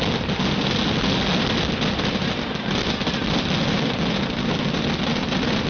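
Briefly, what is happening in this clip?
Fireworks finale barrage: shells bursting so densely that the separate reports merge into one steady, loud rumble and crackle with no pauses.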